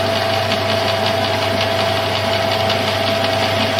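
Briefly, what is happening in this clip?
Metal lathe running, its motor and gearing giving a steady hum with a constant whine, while a ball-turning attachment cuts a sphere on the bar.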